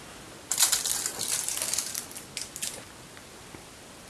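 Aluminium foil lining a baking pan crinkling and rustling as the pan is picked up, starting suddenly about half a second in and dying away over about two seconds.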